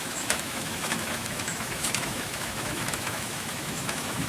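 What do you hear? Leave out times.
Steady rain falling, an even hiss with the odd sharper tap of a single drop.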